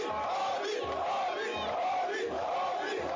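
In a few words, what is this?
crowd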